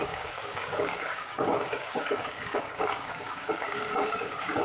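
Sliced onions, green chillies and mint frying in oil in a pan, a faint steady sizzle, with a wooden spatula scraping and stirring them a few times.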